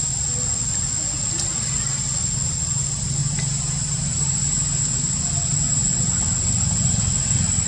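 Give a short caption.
Steady high-pitched insect drone, unbroken throughout, over a low steady rumble.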